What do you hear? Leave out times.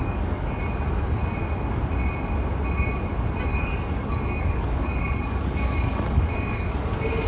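Amtrak Capitol Corridor passenger train arriving, led by California Car cab car 8305: a steady low rumble of the approaching train.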